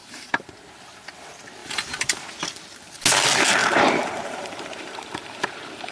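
A single shotgun blast about three seconds in, with a trailing echo that dies away over about a second. A few quieter clicks come before it.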